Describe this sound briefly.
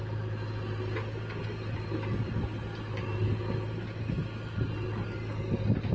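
Diesel engine of a JCB 3DX backhoe loader running with a steady hum while the backhoe loads soil into a tractor trolley.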